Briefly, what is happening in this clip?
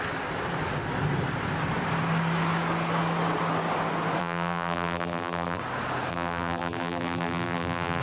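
Road traffic passing close by on a multi-lane highway: a steady rush of tyre and engine noise from cars.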